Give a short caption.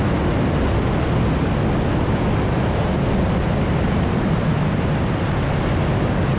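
Single-engine propeller airplane on final approach heard from an outside-mounted camera: a steady rush of wind noise with the engine running underneath.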